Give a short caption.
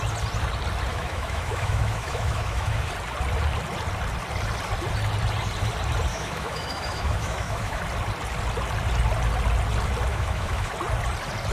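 Steady outdoor ambience: a continuous rushing hiss with wind rumbling on the microphone, and a few faint short high chirps.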